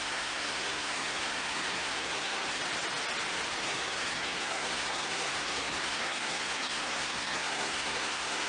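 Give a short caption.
Heavy rain falling steadily, a dense even hiss.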